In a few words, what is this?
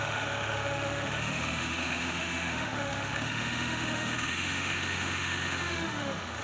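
combine harvester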